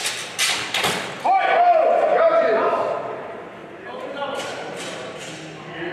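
Steel longswords striking in a fast exchange: several sharp impacts in quick succession in the first second, then a loud drawn-out "woo" shout. A few more sharp knocks follow about four and a half to five seconds in.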